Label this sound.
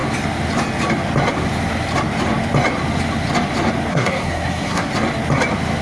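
pile hammer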